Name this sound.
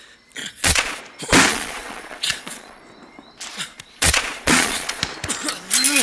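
gunshot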